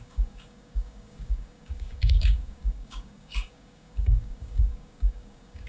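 Scattered quiet clicks and light taps of a computer mouse and keyboard being worked, with a few louder clicks about two to three and a half seconds in.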